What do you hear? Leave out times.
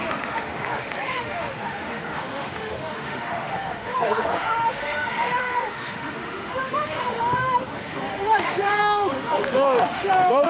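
Indistinct shouts and calls from players and sideline spectators at a youth soccer match, rising and falling, with no clear words.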